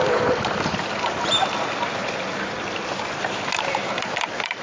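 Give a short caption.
Outdoor background noise with scattered sharp clicks and knocks and a few short series of chirping calls.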